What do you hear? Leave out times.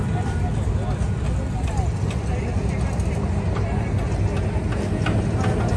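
Outdoor city-square ambience.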